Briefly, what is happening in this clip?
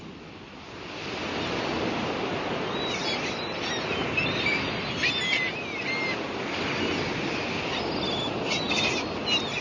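Birds chirping and calling in short clusters over a rushing surf noise that slowly swells and fades.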